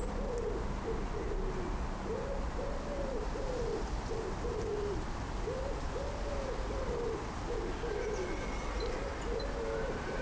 This recording was made in our apple tree. After a long period of ill-health, I am feeling much better, and am able to do lots more in the garden. This has led to enthusiastic planning and creativity out there, including the acquisition of three lovely chickens who now live where the ducks (may they rest in peace) formerly resided. The chickens are beauties, and the abundance of food for them has attracted many wild avian buddies to the garden too, for whom I have been creating little seed bars out of suet, nuts, mealworms and other treats. Tits - in particular little Blue-tits - and the Robins and Wrens all totally love the suet treats and so yesterday I strapped my EDIROL R09 into the branches of the tree to record their little flittings and chirps. I'm sure one of the sounds is of a Blue-tit but if any of you know differently, please help me to better understand the tiny comrades who share our garden with us.
Reading, UK, 11 June 2019